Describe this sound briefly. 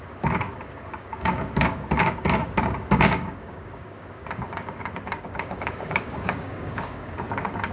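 Wooden hopping kangaroo ramp-walker toy walking down a sloped board, its swinging wooden legs clicking against the board in uneven clusters of sharp taps.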